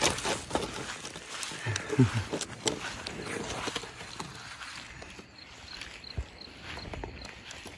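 Footsteps through grass with a phone rustling and knocking as it is carried, growing quieter in the second half. A brief low voice-like sound about one and a half seconds in.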